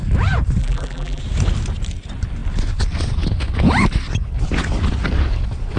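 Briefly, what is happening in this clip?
Handling noise from a camera being carried and turned over in the hands: rubbing and knocking against clothing and skin, with a heavy low rumble of wind on the microphone. A few brief higher-pitched sounds come over it.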